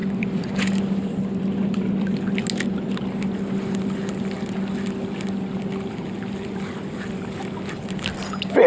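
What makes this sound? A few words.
boat engine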